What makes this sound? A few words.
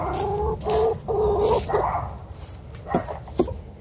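duck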